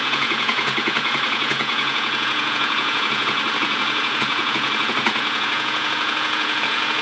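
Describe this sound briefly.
Sewing machine running continuously, stitching fabric with a steady mechanical whir.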